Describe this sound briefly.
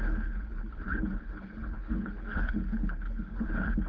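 Water rushing and splashing along the hull of a Vaucluse Junior sailing dinghy under way in gusty wind, with a steady deep rumble of wind on the microphone.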